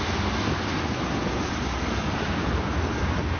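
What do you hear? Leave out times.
Freight train of ethanol tank cars rolling steadily past, wheels clattering over the rail joints with a continuous rumble.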